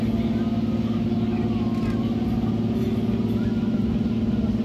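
Passenger train running at steady speed, heard from on board: a constant drone with a strong steady hum.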